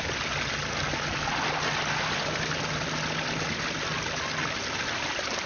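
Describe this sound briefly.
Water pouring steadily from a narrow mud channel into a bamboo basket trap, splashing among the mass of trapped small catfish, with a few short knocks.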